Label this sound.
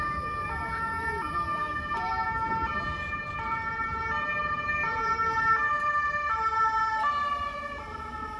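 siren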